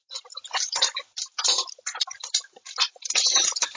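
Egg frying in hot oil in a stainless steel wok: the oil crackles and spits continually, with a metal spatula working under the egg against the wok.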